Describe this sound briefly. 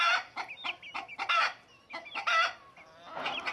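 A flock of chickens clucking: many short, sharp calls in quick succession.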